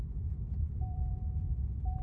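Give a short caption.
Steady low rumble of a vehicle driving on a gravel road, heard from inside the cab, starting after a short silent gap.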